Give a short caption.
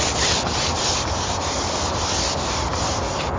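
Long carbon fishing pole being shipped out hand over hand.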